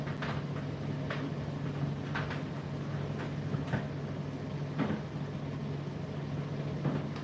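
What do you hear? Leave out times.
Indesit IDC8T3 condenser tumble dryer running: a steady motor hum as the drum turns, with irregular light knocks and clicks from the tumbling load.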